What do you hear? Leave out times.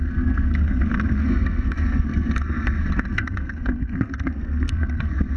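Bike-mounted camera's sound on a fatbike descending a rough rocky trail: a steady rumble of wind buffeting and vibration, with constant rattling clicks as the bike and mount jolt over stones and roots.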